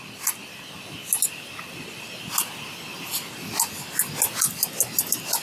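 Computer keyboard keystrokes, soft and clicky: a few scattered key presses, then a quicker run of about ten near the end as a terminal command is typed.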